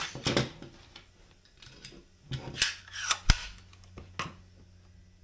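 Spotnails 15-gauge composite finish nailer being handled with a series of clicks and knocks, then firing once with a sharp, loud shot a little before the end.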